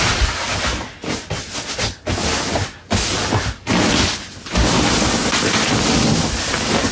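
A PVC bed sheet crinkling and rustling in uneven stretches as it is smoothed and tucked over a mattress by hand, with the loudest crinkle about three and a half seconds in.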